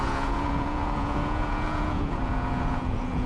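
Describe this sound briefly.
Yamaha MT-15's 155 cc single-cylinder engine accelerating through the gears.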